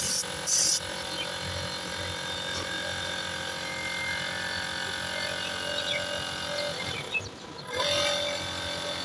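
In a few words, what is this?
air hose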